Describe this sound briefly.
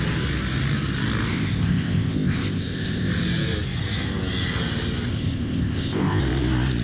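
Several dirt bike engines running nearby, their pitch rising and falling as they are revved, with people's voices in the background.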